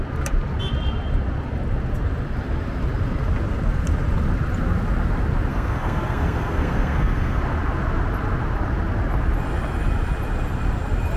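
City street traffic: motor vehicles running past, with a steady low rumble and a faint high whine in the last few seconds.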